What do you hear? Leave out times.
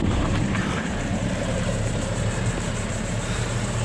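Four-wheel-drive ute's engine running at low revs as it crawls over a rutted dirt track. A few sharp thumps.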